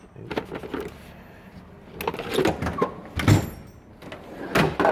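Steel tool chest drawers sliding on their runners and being shut and opened, with several clunks and the rattle of tools inside; the loudest clunk comes about three and a half seconds in.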